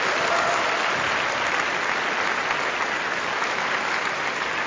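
Audience applauding, a steady clapping that starts at once.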